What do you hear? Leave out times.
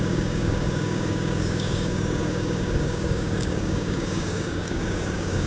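Honda VT750S's V-twin engine running steadily as the motorcycle rides along, its pitch holding nearly level.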